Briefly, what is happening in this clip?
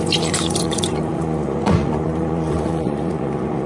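Water poured into a saucepan of frozen mixed vegetables, and a few sharp knocks and clanks of a pot on a glass stovetop, over a steady low hum.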